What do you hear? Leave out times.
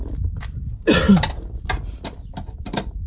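Hands working under a pickup's dashboard among plastic interior trim and wiring.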